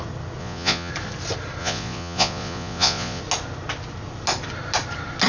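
A small plastic spoon clicking against a glass plate about ten times, at an irregular pace, as it slowly stirs curdled milk slime. The loudest click comes near the end.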